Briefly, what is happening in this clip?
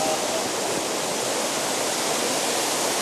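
Steady outdoor ambient hiss, like wind or distant water, with faint snatches of distant voices now and then.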